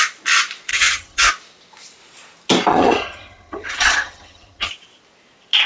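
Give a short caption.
Salt being seasoned onto sliced roe deer meat.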